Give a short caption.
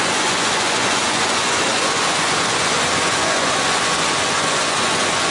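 34-head, 6-colour industrial embroidery machine running, its row of needle heads stitching together: a steady dense mechanical noise with a faint hum that shifts slightly in pitch a few times.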